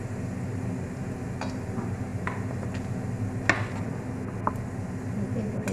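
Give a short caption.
Kitchen cooking sounds: a steady low hum with a few scattered clinks of a utensil against a pot.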